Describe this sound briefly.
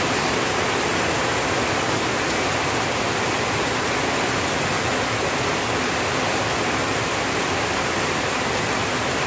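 Rain falling steadily on a tin roof: an even, unbroken hiss of many drops at a constant level.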